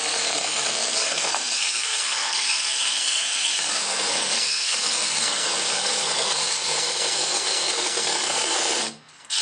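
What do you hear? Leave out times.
Cordless angle grinder converted to a chainsaw, its chain running and cutting into a tree branch in bursts.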